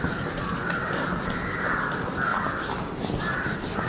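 A handheld eraser rubbed back and forth across a whiteboard, wiping off marker writing in a steady run of quick swipes.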